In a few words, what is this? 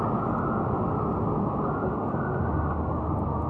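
traffic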